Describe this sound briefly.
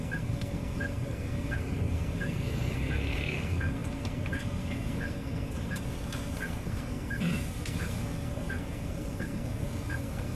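Cabin sound of a Hino S'elega highway coach in city traffic.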